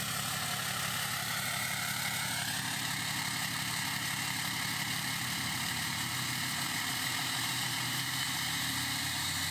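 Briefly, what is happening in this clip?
Ram pickup's diesel engine idling steadily after a cold start, recorded close to the exhaust tip.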